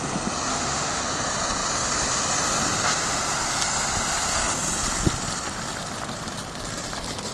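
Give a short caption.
Ground fountain firework spraying sparks.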